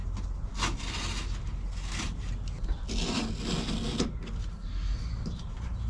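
Carpet rubbing and scraping against the foam-insulated camper-shell roof as it is pressed and smoothed into place by hand, in a few short scraping passes, the longest lasting just over a second around the middle. A steady low rumble runs underneath.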